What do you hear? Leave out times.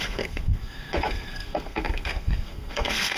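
Lengths of pipe being rummaged through and pulled from a scrap pile: irregular knocks and clatters with rustling.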